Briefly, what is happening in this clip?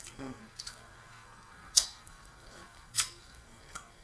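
Close-up eating of corn on the cob: scattered sharp, wet mouth clicks and smacks from chewing.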